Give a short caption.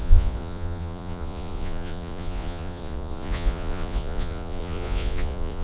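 Steady, high-pitched drone of insects in the trees, with a few low thumps.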